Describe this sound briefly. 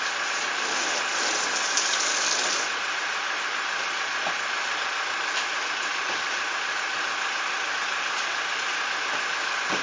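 Water from a hose spray nozzle, fed by a submersible pump from a 50-litre poly tank, spraying and splashing onto the plastic hull of an upturned boat.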